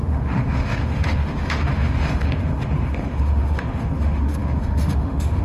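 Scattered light clicks and scratchy rustles from cats moving about: an adult cat shifting in pellet litter inside a hooded litter box, and a kitten pawing at the wire bars of a pen. A low hum sits underneath.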